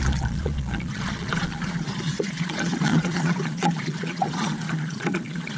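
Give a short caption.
Water sloshing and lapping against a small outrigger canoe's hull and around the angler's legs, with scattered small knocks.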